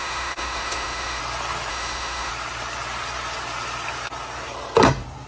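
Sliced peppers and red onion sizzling steadily in oil in a stainless steel skillet. About four and a half seconds in, one sharp clank as a glass lid is set on the pan, and the sizzle is quieter after it.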